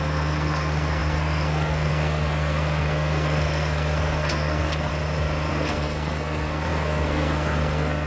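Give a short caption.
Small garden tractor engine running steadily as the machine drives, with a few short sharp clicks over it.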